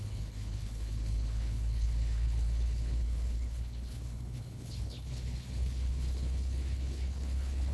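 A low, steady engine rumble from an unseen motor. It swells about half a second in and dips briefly around the middle.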